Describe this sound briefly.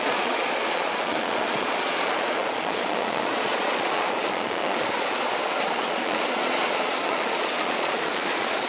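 Covered goods wagons of a freight train rolling past at speed close by: a steady, loud rush of wheel and rail noise that holds at an even level throughout.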